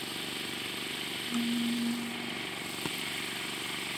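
A small engine, apparently the portable generator powering the floodlights, running steadily. A steady low tone is held for about a second, about one and a half seconds in, and a single sharp smack, typical of a volleyball being struck, comes about three seconds in.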